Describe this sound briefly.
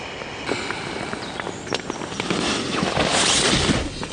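Inflatable sleeping mat being blown up by mouth: long, breathy exhalations into its valve.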